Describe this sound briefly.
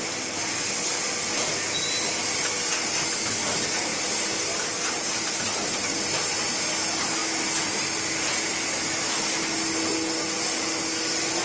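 Stahl BL 200 bookbinding machine running in production: a steady mechanical whir and hiss.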